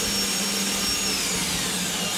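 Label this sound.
drill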